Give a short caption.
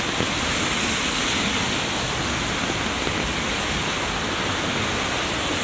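Heavy rain falling as a steady hiss.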